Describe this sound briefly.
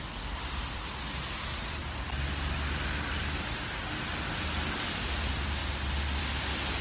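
Wind buffeting the microphone: a low, uneven rumble over a steady hiss.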